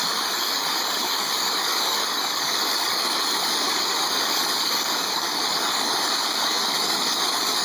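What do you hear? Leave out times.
Ocean surf washing ashore: a steady rushing hiss that swells and eases gently.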